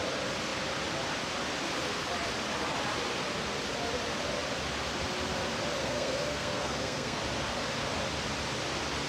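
Steady rushing noise of electric fans moving air in the room, unchanging throughout.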